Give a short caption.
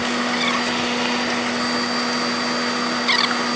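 A few short metallic clicks and light rattles from parts of a Kawasaki lawnmower engine's carburetor and throttle linkage being handled and fitted, over a steady low electrical hum.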